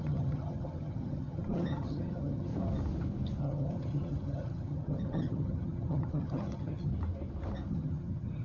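Diesel multiple unit running along the line, heard from its front cab: a steady low engine drone with wheel and track noise, and irregular knocks and clatter every second or so.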